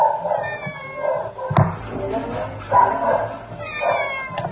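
Several short, whining animal cries that fall in pitch, with a single sharp knock a little under two seconds in.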